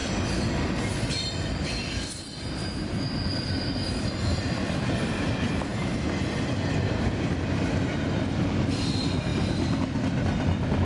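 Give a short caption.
Double-stack intermodal container train's well cars rolling past: steady rumble of steel wheels on rail, with high-pitched wheel squeal coming and going and a few brief dips in loudness.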